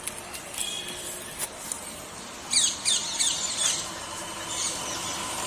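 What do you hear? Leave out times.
Small birds chirping in quick runs of short calls, in several bouts.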